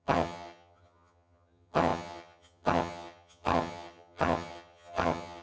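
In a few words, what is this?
pistol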